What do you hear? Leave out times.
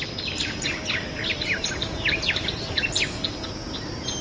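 Natural bush ambience: a steady high insect drone with rapid, even ticking, overlaid by scattered short high chirping calls that come in clusters.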